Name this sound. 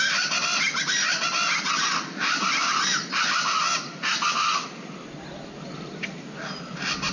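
chachalaca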